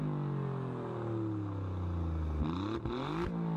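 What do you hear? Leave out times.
An engine revving hard.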